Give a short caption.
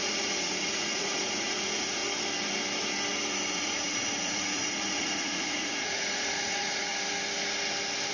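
CNC router spindle running at high speed while its bit carves a relief pattern into a wood panel: a steady whine with several tones over the cutting noise. The tones shift a few times as the bit moves through the cut.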